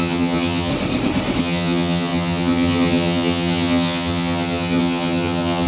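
Steady engine-like rumble with a dense background noise, even throughout.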